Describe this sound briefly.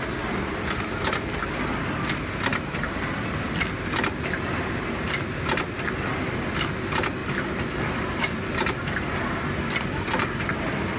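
Servo-driven horizontal flow-wrapping machine running: a steady whir of motors and rollers.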